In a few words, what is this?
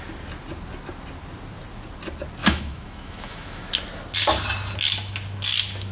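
ratchet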